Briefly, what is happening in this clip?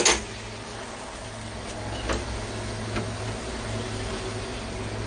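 A few short metal knocks as wrenches are fitted onto the brass flare fitting of an air handler's TX valve.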